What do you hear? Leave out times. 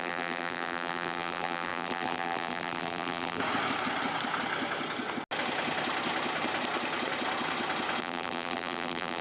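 Old fire truck's engine running as it drives past.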